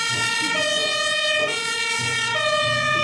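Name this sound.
fire engine siren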